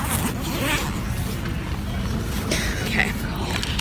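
The zipper of an Osprey backpack being pulled open in a few separate rasping strokes.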